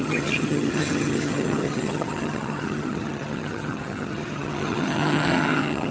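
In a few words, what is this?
traffic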